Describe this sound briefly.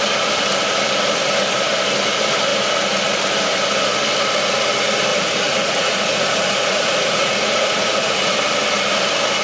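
Homemade wood lathe running at a steady speed with a constant hum, spinning a wooden spindle while a turning tool works it.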